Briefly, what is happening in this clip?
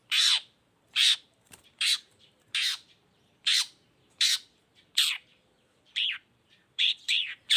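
Long-tailed shrike (cendet) calling over and over.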